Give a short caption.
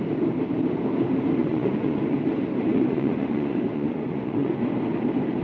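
Passenger train running steadily at speed, heard from an open carriage window: a continuous loud rumble of wheels on the rails and rushing air.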